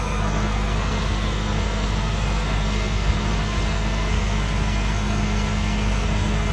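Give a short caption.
Heavy truck engine idling steadily, a low even hum that doesn't change.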